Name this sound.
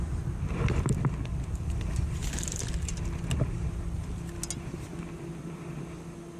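fish splashing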